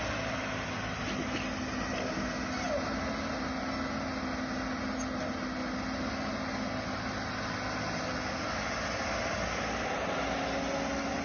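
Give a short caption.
Komatsu crawler excavator's diesel engine running as the machine works soil.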